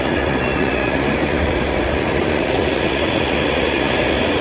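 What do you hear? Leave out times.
Mitsubishi F-2 fighter jets' turbofan engines running at low power on the landing rollout and taxi: a loud, steady jet roar with a high whine.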